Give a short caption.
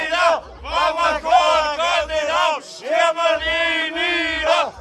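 Masked Fetzen carnival figures calling out in high falsetto voices, the disguised voice they use to tease onlookers. The calls come in long strings with brief breaks, at times overlapping.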